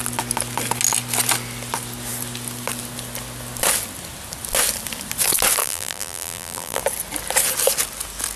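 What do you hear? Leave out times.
A laptop being broken apart by hand, with a run of sharp cracks, snaps and clinks of its plastic parts.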